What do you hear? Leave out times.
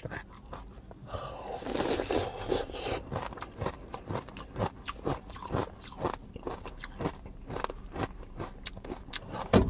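Crunching and chewing as ice cream coated in hard, crunchy granules is bitten, with many sharp crackling clicks.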